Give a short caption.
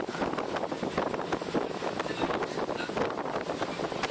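Speedboat under way, heard from on board: a steady rush of engine and water noise, with wind buffeting the microphone.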